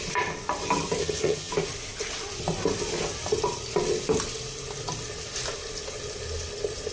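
Onions frying in desi ghee in a clay pot, sizzling steadily, while a wooden spoon stirs them, scraping and knocking against the pot in irregular clicks.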